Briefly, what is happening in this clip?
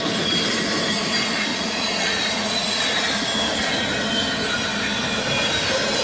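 Freight train tank cars rolling past close by: steel wheels on rail, with thin high squealing from the wheels.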